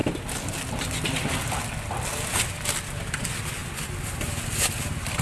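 Thin plastic bag crinkling and rustling in short sharp crackles as it is handled and filled with fried batagor pieces, over a steady low hum.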